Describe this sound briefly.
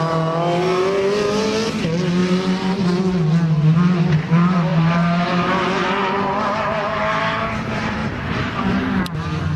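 Renault Clio race cars' four-cylinder engines, one car after another, revving hard and falling back over and over as they accelerate and brake between the cones of a slalom.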